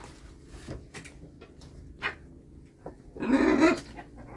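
A parrot gives one short, harsh squawk about three and a half seconds in. Before it come a few faint clicks and a soft knock.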